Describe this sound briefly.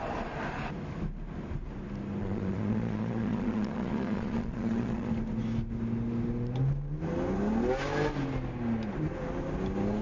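BMW 335i's turbocharged straight-six with a 335is exhaust and AA downpipes, heard from inside the cabin while driving.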